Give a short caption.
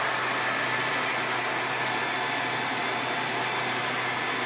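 Twin cooling fans of a Murata D1U-W-2000-48 server power supply running at high speed with a steady rushing whine.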